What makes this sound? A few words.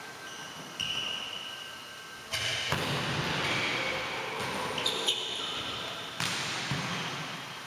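volleyball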